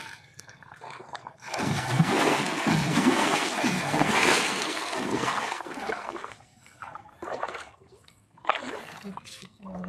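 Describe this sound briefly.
Shallow pond water splashing and dripping as a wet fishing net is handled, lifted and laid out in it. It comes in several bouts of splashing with quieter stretches between.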